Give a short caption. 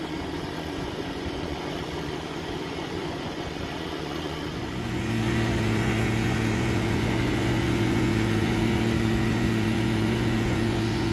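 ATV engine running steadily under way.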